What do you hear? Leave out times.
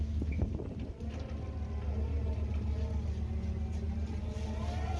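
Tuna purse seiner's engines and deck machinery running with a steady low drone.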